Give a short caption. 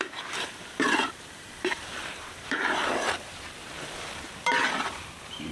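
Long steel spoon stirring thick carrot halwa in a large aluminium pot.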